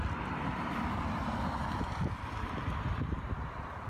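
Wind buffeting the microphone in an irregular low rumble, over a steady hiss of road traffic.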